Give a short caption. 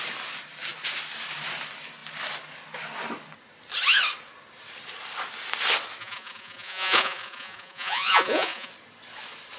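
Bedding fabric rustling and swishing as a duvet.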